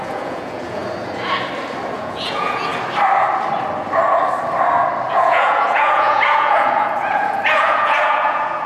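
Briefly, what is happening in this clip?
A dog barking over and over in short barks with brief pauses between them.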